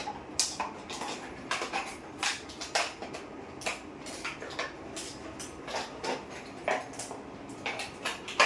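A string of irregular sharp clicks and knocks, sometimes several a second, with a loudest knock near the end.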